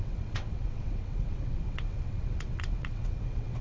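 About six small, sharp plastic clicks spread over a few seconds: the button of a rechargeable hand warmer/power bank being pressed to switch on its built-in flashlight. There is a low steady rumble underneath.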